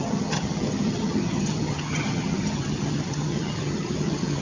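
Steady low engine rumble of a motor vehicle running, with a few faint clicks.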